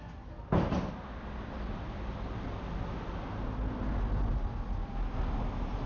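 Road traffic noise, a steady rumble and hiss of passing vehicles, opened by a sudden loud knock about half a second in.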